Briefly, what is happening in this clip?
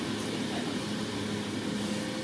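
Regional train of n-Wagen coaches running along the track: a steady rumble with a constant low hum.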